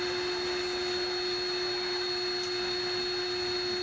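Sprinkles cupcake ATM's robotic retrieval mechanism running as it fetches a cupcake: a steady electric motor whine with a thin high tone above it.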